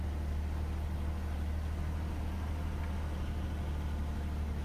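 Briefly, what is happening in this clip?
Tata 3118 truck's diesel engine running steadily under way, heard from inside the cab.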